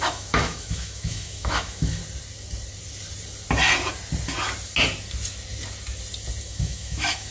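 Wooden spatula stirring chopped leeks in a nonstick frying pan, irregular scraping strokes with the strongest about three and a half and four and a half seconds in, over a faint sizzle of the leeks frying in butter and oil.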